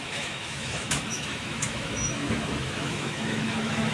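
Steady running noise of a passenger train, with two sharp clicks between one and two seconds in and a faint steady hum coming in near the end.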